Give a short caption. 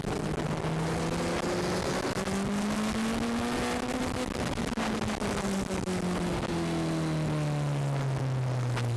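Racing sidecar outfit's engine heard onboard under heavy wind noise.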